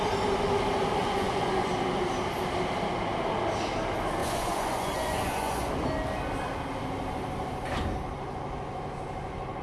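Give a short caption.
Running noise heard inside a Tokyo Metro 7000 series subway car: a steady rumble of wheels on rail.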